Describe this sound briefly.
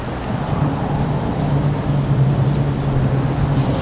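An engine running steadily with a low hum, its pitch shifting only slightly.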